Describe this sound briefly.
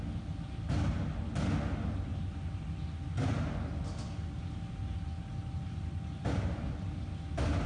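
A cleaver chopping on a wooden block.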